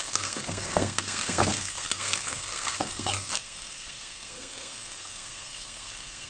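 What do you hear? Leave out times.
Chopped onion, green chilli and sliced vegetables sizzling in hot oil in a frying pan, with a metal spatula stirring and scraping against the pan in clusters of clicks and knocks.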